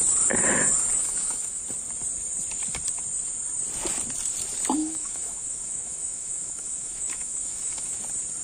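Steady high-pitched drone of insects in the forest, with a few faint rustles and clicks of fishing tackle being handled about half a second in and again around four seconds in.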